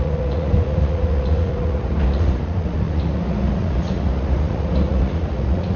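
Kawasaki-built light rail train running, heard from inside the trailer car: a steady low rumble of wheels and running gear. A steady high tone fades out about one and a half seconds in, and a lower hum comes in after it, with faint scattered clicks.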